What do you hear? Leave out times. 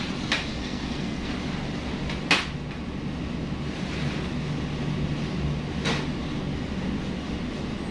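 Steady low mechanical hum with four sharp knocks or clicks.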